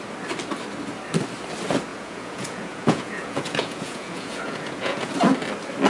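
Hands handling a cardboard box: scattered light taps, rubs and scrapes of cardboard, louder and more frequent near the end as the box is worked open.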